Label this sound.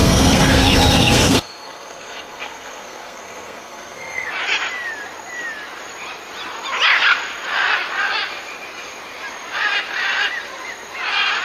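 bird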